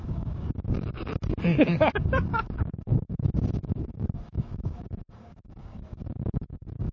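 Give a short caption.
Wind buffeting the microphone in gusts.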